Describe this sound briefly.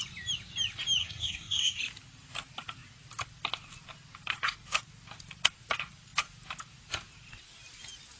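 Birds chirping.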